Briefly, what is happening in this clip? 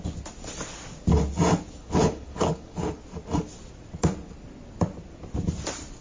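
Hand embroidery: a needle punching through tightly stretched new cloth in a hoop and yellow embroidery thread drawn through it, a series of short rasping rubs with sharp taps and pops between them.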